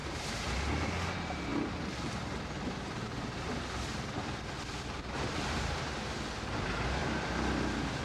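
Wind buffeting the microphone over a steady rush of water, with a few swells in loudness.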